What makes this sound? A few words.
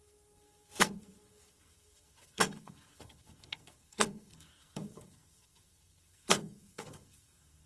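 bluetooth speaker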